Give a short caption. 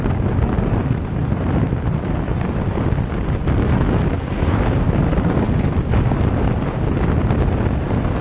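Wind buffeting a helmet-mounted microphone over the steady drone of a flexwing microlight trike's Suzuki G13BB 1.3-litre four-cylinder engine, through the roll down the runway and the climb-out.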